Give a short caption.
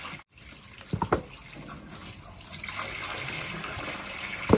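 Running water, splashing and trickling.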